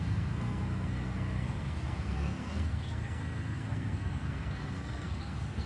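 Steady low rumble of street traffic with a faint even hiss.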